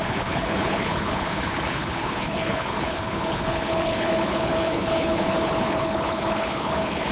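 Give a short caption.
Jet airliner engines running: a steady broad rush with a held whine.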